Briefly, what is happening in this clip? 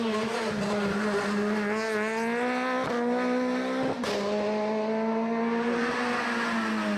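Rally cars driven flat out one after another, engines revving high and falling back through quick gear changes and braking for corners.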